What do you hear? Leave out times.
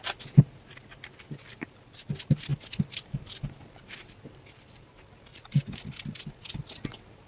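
Small kitchen knife paring and slicing persimmons by hand: soft, irregular cutting clicks and scrapes in quick clusters, with occasional light knocks.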